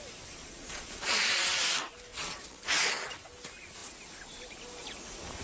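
An ostrich hissing harshly twice, a long hiss about a second in and a shorter one about three seconds in: a threat from a dominant female driving a rival female away from her nest.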